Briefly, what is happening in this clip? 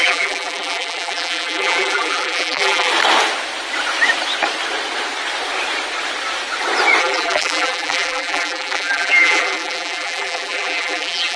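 Open-field ambience.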